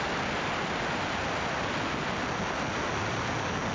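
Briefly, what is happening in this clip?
Electric RC helicopter in flight, heard from a camera mounted on its frame: a steady high whine over loud, continuous rotor and motor noise, with wind rush that thins and swells in places.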